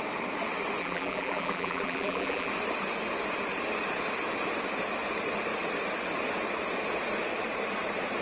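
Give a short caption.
Water rushing steadily over a small rock cascade into a pool.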